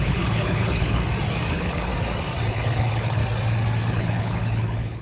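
Engine of a wooden river cargo boat running steadily as it passes close by, a low hum over the churn of its propeller wash. It cuts off suddenly just before the end.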